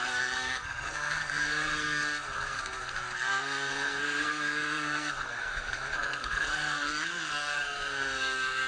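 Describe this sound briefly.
Tuned Jawa Pionier's 50 cc two-stroke single, heard loud from on board the moped, revving high and dropping back again and again as the throttle is opened and shut.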